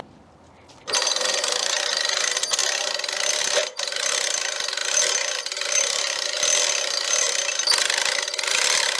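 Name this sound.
winch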